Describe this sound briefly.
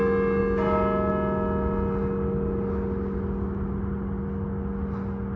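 Bells of the Cathedral of Saint Paul ringing.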